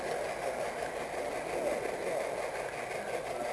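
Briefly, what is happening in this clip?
Model train running steadily along its track, a continuous motor and wheel rumble heard from the camera riding on the train.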